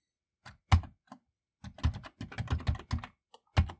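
Typing on a Commodore 64 keyboard: a few separate key presses in the first second or so, then a quick run of keystrokes from about two seconds in, and one more firm press near the end.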